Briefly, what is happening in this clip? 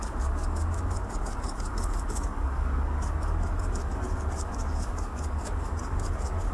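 A short-bristled, cut-down paintbrush tamping and brushing loose model-railway ballast grit between track sleepers: a run of quick, light scratchy ticks of bristles on grit.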